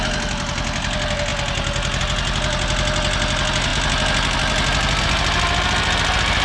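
Small Kubota compact tractor's diesel engine running steadily with a fast, even knock, growing louder as the tractor drives closer.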